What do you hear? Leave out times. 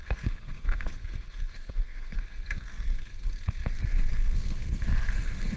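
Mountain bike ridden fast down a gravel dirt-jump track, heard from a camera worn by the rider: a low rumble of tyres on gravel with many rattles and hard knocks from bumps and landings.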